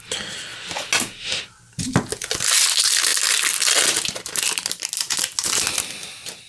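Crinkling and rustling of a foil booster-pack wrapper being handled. It is faint and scattered at first, then becomes dense crinkling from about two and a half seconds in until near the end.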